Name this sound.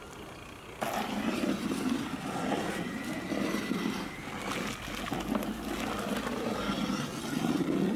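boiling pot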